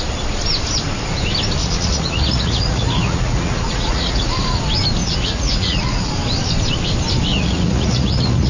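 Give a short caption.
Layered wild-jungle ambience.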